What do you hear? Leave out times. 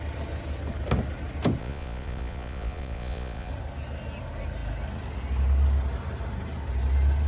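A car's rear door being opened.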